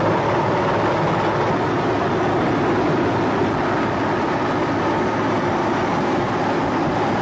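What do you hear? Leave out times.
Helicopter engine and rotor noise heard from inside the cabin during a winch rescue, loud and steady throughout.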